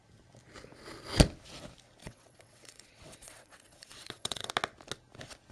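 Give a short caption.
A sealed cardboard trading-card box being opened: its seal sticker cut and torn, and the paperboard lid worked loose. Irregular scrapes, ticks and tearing.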